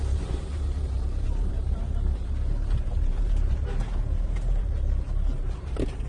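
An off-road 4x4's engine running under load as it climbs over a dirt mound: a steady low rumble, with a couple of brief clicks or knocks near the end.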